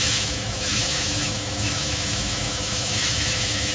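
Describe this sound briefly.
Beef steaks sizzling steadily as they sear in olive oil in a stainless steel frying pan, over the steady hum of a kitchen range hood fan.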